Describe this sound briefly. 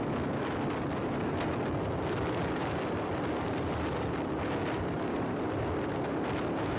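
Motorcycle engine running while riding, its note shifting in pitch a couple of times as speed changes, with wind rushing over the microphone.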